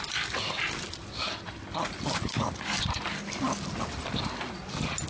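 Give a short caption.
Dogs playing rough on loose gravel, their paws scuffling and crunching the stones in many short, scattered bursts, with brief dog vocal sounds.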